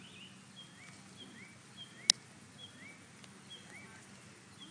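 A bird chirping over and over, a short rising chirp about every two-thirds of a second with short higher notes between, over faint outdoor background noise. One sharp click a little over two seconds in.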